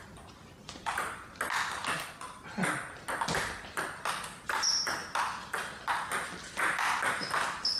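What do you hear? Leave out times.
Table tennis rallies: the celluloid ball clicking off rubber paddles and the table in quick irregular runs.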